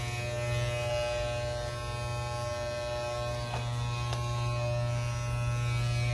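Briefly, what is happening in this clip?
Corded electric hair clippers running with a steady buzz as they are passed over the scalp to shave the head close.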